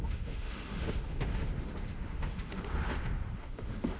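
Wind buffeting the microphone in a steady low rumble, over choppy lake water lapping around a small boat.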